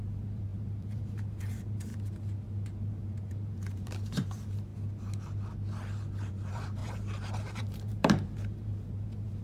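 Cardstock and patterned paper being handled, slid and rubbed, with light rustles and scrapes, and one sharp tap about eight seconds in, the loudest sound. A steady low hum runs underneath.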